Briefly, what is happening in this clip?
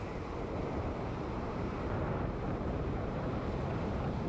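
Steady wind rumble on the microphone over waves washing and breaking on sea rocks.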